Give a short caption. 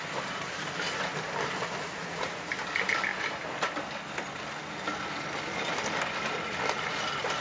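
Passenger coaches rolling past behind a steam locomotive, wheels clicking over the rail joints.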